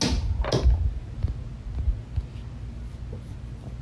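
Objects being handled on a wooden tabletop: two sharp knocks in the first second, then faint low room noise.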